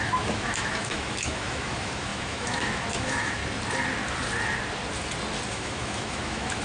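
Steady rain falling, with scattered sharp chewing and lip-smacking clicks as rice is eaten by hand.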